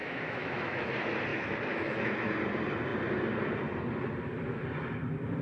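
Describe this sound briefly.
Jet engine noise from a six-ship formation of twin-engine Sukhoi fighters flying over.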